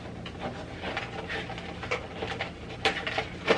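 A small paperboard box being handled and opened: soft rubbing and light taps, then a cluster of louder scrapes and knocks near the end as the box is worked open.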